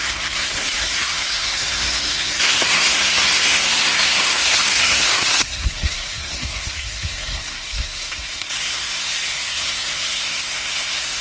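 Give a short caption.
Handful of knocks.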